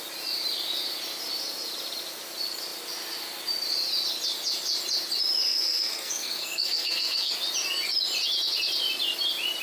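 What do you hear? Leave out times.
Small songbirds chirping and twittering, overlapping calls, with two fast trills in the later part. A faint steady hum runs underneath.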